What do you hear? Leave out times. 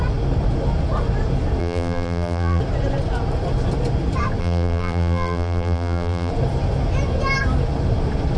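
Interior of a Rennes metro line B train running between stations.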